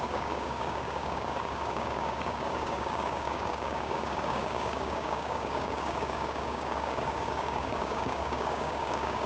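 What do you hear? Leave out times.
Heavy rain falling steadily.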